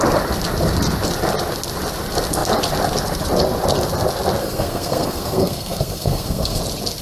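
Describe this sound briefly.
Thunder rumbling over falling rain.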